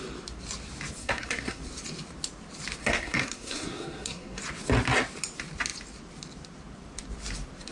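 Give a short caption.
Soft, irregular clicks and scrapes of metal knitting needles as stitches are knitted by hand.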